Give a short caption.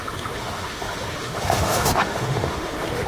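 Small stream trickling steadily.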